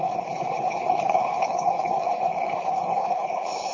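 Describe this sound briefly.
Scuba diver breathing through a regulator underwater.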